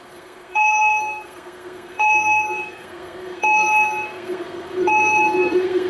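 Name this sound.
crossing bell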